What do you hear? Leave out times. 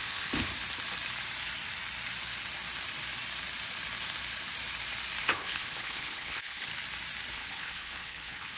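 Diced tomatoes, green peppers, onion and sausage sizzling in a nonstick frying pan as they are stirred with a spatula, with a few sharp knocks of the utensil on the pan along the way.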